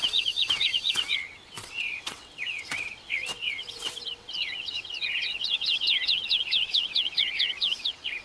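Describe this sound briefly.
Several birds singing fast trilling phrases and chirps, with scattered sharp clicks.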